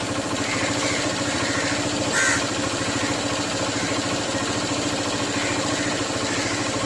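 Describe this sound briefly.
Crows cawing now and then, short separate caws scattered through, over a steady background hum.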